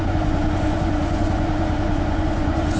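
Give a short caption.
Can-Am Defender HD10 side-by-side's V-twin engine running steadily under way, a constant drone with a steady whine, with scattered light clicks and rattles.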